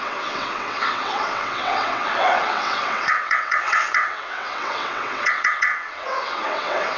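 Knife chopping herbs on a cutting board: quick groups of sharp knocks, one about three seconds in and another about five and a half seconds in, over a steady hiss.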